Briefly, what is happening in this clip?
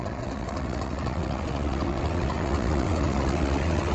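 Class 37 diesel locomotive running at slow speed, its engine note building steadily as it approaches and loudest as it passes, with steady low engine tones while it hauls a rake of dead Class 365 electric units.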